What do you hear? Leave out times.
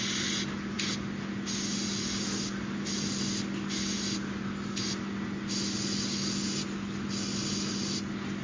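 Gravity-feed airbrush spraying paint in on-and-off bursts of hissing air.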